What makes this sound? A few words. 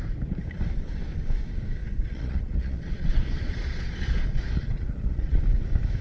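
skis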